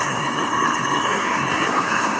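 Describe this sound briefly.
Fire Maple canister camp stove burning, its gas burner hissing steadily under the pot of water being heated.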